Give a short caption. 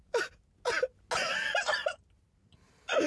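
A man crying in short gasping sobs.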